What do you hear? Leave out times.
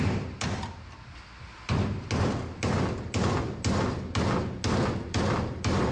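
Repeated heavy blows on the steel door of a utility truck box, knocking the door loose where its spot welds were drilled out.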